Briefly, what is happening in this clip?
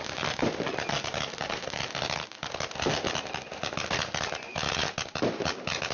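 New Year's Eve fireworks (rockets and firecrackers) going off close by: a dense, continuous crackle of bangs and pops, with brief high-pitched notes here and there.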